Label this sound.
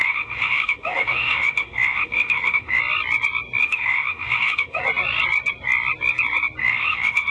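animal calls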